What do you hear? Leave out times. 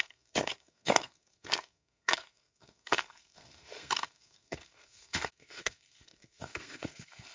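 A hand digging tool chopping into stony, gravelly soil.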